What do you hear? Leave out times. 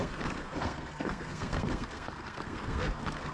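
Mountain bike riding over a rough trail: tyres rolling on dirt with a constant, irregular clatter of small knocks and rattles from the bike.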